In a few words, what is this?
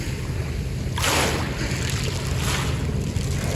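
waves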